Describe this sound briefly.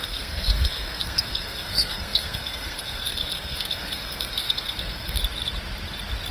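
Insect, cricket-like, singing a steady high-pitched trill with small chirps on top.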